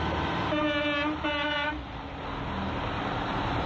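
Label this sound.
truck horn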